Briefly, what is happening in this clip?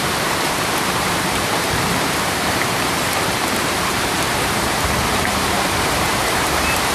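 Steady, even rainfall hissing.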